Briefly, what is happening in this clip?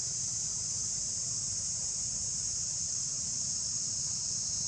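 Steady, high-pitched drone of a forest insect chorus, unbroken and unchanging, over a low steady rumble.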